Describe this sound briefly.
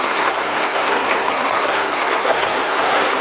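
Moving water: a steady, even rush with small splashy ticks scattered through it, swelling gently now and then.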